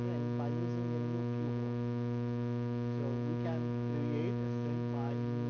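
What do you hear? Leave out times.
Steady electrical mains hum with a ladder of buzzy overtones, unchanging throughout, with faint brief chirps scattered over it.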